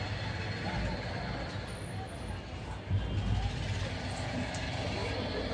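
Steady din of vehicle engines with indistinct background voices, and a brief high squeal about one and a half seconds in.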